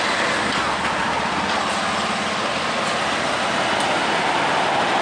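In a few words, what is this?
traffic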